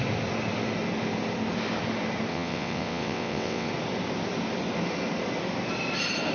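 Steady din of a machining workshop with machine tools running, and a brief high metallic squeal about six seconds in.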